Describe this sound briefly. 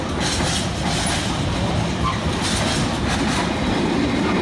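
Container freight train's flat wagons rolling past at a steady speed: a continuous rumble with a regular clickety-clack as each wheelset passes over the rail joints.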